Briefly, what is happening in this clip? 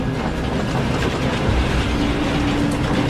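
Earthquake shaking a building: a steady rumble with rattling.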